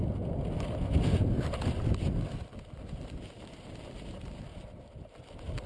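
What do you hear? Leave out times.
Gusty wind buffeting the microphone of a GoPro taped to a flying box kite.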